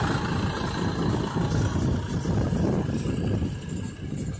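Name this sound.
tractor engine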